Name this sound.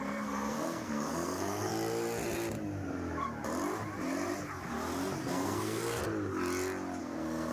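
drift car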